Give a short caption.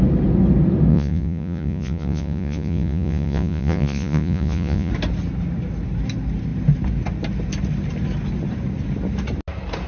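Steady rumble of an Airbus A320's CFM56 jet engines and cabin noise, heard from a window seat as the aircraft taxis after landing.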